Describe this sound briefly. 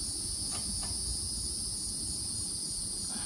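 Steady, high-pitched chorus of crickets, with a few faint clicks of hand tools working on the engine.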